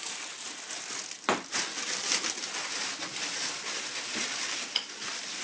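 Plastic bags and crisp, dry flatbread crinkling and rustling as they are handled, with a sharp crack about one and a half seconds in and another near the end.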